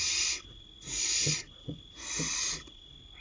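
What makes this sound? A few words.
barn owl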